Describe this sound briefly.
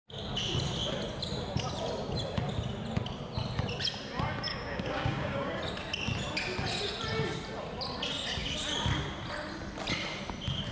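Basketball game sound in a large gym.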